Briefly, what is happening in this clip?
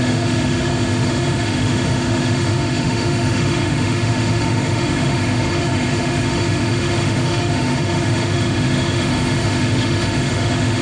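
Steady drone of an aircraft engine heard from on board: an even low rumble with several steady whining tones over it, unchanging throughout.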